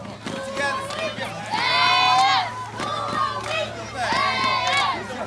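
A group of children shouting a cheer in unison, each long call about two and a half seconds apart, over crowd noise and a steady low hum.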